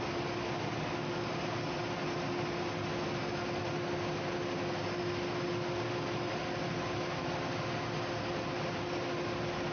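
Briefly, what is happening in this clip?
A fan or blower running steadily: an even rushing noise with a constant hum, unchanging throughout.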